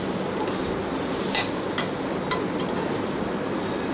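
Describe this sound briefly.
Sliced onions and green chilli frying in oil in an aluminium pressure cooker pan, with a steady sizzle. A metal ladle stirs and clinks against the pot several times.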